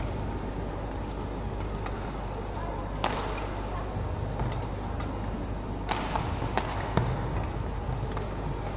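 Badminton rackets striking the shuttlecock during a rally: a sharp smack about three seconds in, another about six seconds in, then a couple of lighter knocks soon after, over a steady hall hum.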